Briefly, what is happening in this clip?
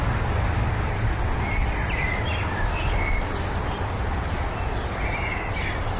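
Songbirds singing outdoors: many short chirps and whistles from more than one bird, scattered throughout, over a low steady background rumble.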